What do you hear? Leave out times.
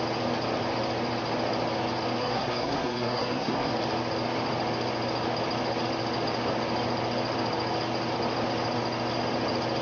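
Large metal lathe running steadily while single-point threading a stainless steel pipe at 12 threads per inch: a steady machine hum with a high whine on top.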